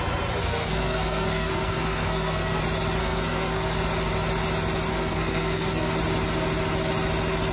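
Crane truck's engine running steadily at a fast idle while the boom's hydraulics lower a load, with a slight dip about half a second in.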